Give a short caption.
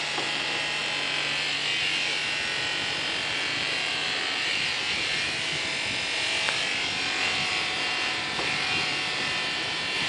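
Corded electric animal clippers running steadily as they shear a llama's thick fleece.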